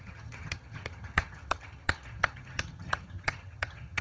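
Hand clapping from one or a few people, sharp even claps at about three a second, starting just under a second in and stopping near the end.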